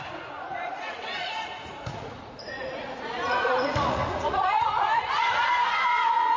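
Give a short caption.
Girls' voices shouting and calling over one another during volleyball rallies in a large sports hall.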